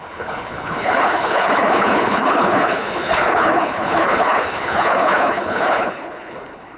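Kintetsu Osaka Line electric train passing close by over a level crossing: a rushing clatter of wheels on rails that builds up, swells and dips several times, then fades away near the end.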